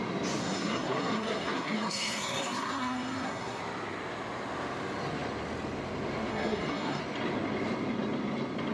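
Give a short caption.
A 1930s vintage Lisbon tramcar running steadily along its rails, with a continuous rumble and rattle from the wheels and car body.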